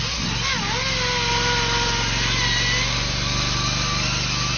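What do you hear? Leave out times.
Hydraulic ICS diamond chainsaw cutting concrete, its water-fed diamond chain grinding steadily through the wall over a steady low hum.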